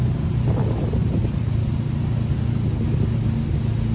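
MasterCraft wake boat's inboard engine running steadily at speed while towing tubes, a low drone under the rush of wind and churned water.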